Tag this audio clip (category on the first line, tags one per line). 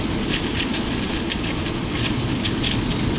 Soundscapes > Nature
nature
modified-soundscape
raspberry-pi
artistic-intervention
field-recording
alice-holt-forest
natural-soundscape
Dendrophone
soundscape
phenological-recording
data-to-sound
weather-data
sound-installation